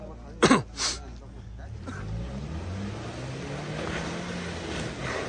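Tank 300 SUV engine revving up under load, its note rising from about one and a half seconds in, as it climbs a steep dirt slope. About half a second in, a man coughs twice, the loudest sounds.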